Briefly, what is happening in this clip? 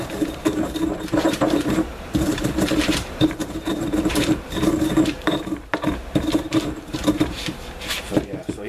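Dried corn kernels being ground in a volcanic-stone molcajete: the stone pestle is pushed and turned against the bowl in repeated strokes, crunching and grating the kernels into coarse cornmeal. A steady low hum runs underneath.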